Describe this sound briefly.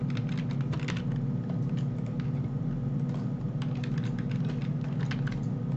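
Typing on a computer keyboard: irregular runs of keystrokes, bunched in quick bursts in places, over a steady low hum.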